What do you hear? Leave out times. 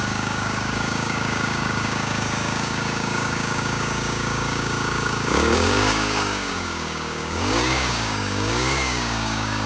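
43cc four-stroke engine of a Makita EH043 brush cutter, not yet tuned, running: steady idle.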